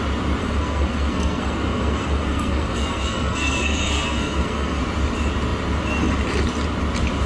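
Steady low rumble of restaurant room noise, with a few light clicks and a brief high tone about three and a half seconds in.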